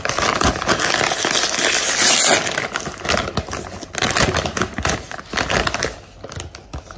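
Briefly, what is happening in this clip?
Metallized plastic snack bag crinkling and crackling in the hands as it is torn open at the top.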